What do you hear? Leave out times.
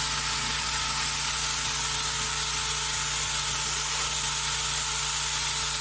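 Pressure washer running steadily, its motor humming under the continuous hiss of the water spray as a boat hull is sprayed down.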